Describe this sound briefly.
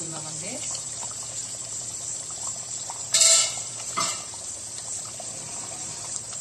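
Thick tomato-and-butter curry gravy simmering in a nonstick pan, bubbling faintly over a steady low hum.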